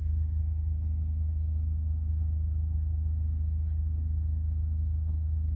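An engine running steadily with a constant low drone.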